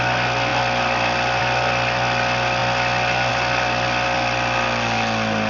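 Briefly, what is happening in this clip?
Small outboard motor on a dinghy running steadily under way.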